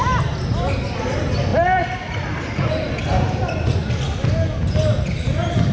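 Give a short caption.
Basketball game sounds in a large gym: a ball bouncing on a hardwood court, with the voices of players and spectators throughout.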